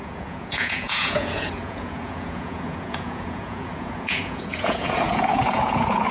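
A soda can's ring-pull clicks open about half a second in, with a brief fizz, and another click follows near the middle. Then soda and a bottled drink pour into a plastic tumbler over ice, the pouring sound rising in pitch as the cup fills.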